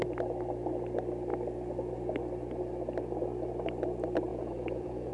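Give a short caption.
Steady mechanical hum of aquarium equipment (wavemaker powerhead and filter pump) heard underwater, with scattered small clicks and ticks.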